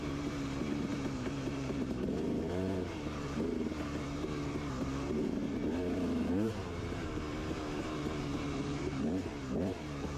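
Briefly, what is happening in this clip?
Dirt bike engine running hard along a trail, rising and falling in pitch as the throttle is opened and closed, with several quick revs throughout.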